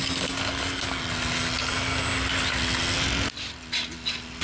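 Electric motor and propeller of a Durafly Auto-G RC model autogyro running with a steady, even hum, with scattered light clicks. The sound drops away sharply about three and a half seconds in, and the hum comes back about a second later.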